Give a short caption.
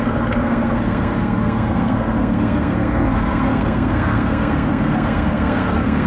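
Medical evacuation helicopter flying overhead: a steady drone of turbine and rotors whose pitch slowly shifts as it moves.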